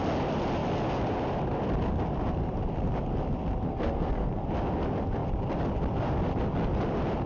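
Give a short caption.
Wind rushing and buffeting on a motorcycle camera's microphone at road speed, with the motorcycle's engine running steadily underneath.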